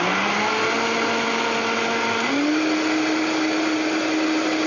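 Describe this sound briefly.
Vitamix blender motor puréeing soup.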